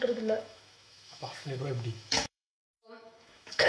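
Speech in short broken fragments, then a click and about a second of dead silence at an edit cut. Speech starts again near the end.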